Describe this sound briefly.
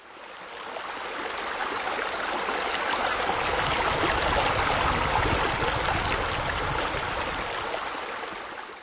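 Water running and splashing in a steady rush.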